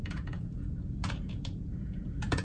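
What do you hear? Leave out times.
Scattered clicks, taps and light scrapes of an Xbox Series X's partly disassembled metal chassis and heatsink being handled on a wooden workbench, over a steady low hum.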